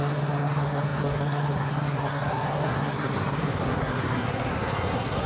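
An engine idling steadily, a constant low drone that does not change in pitch or level.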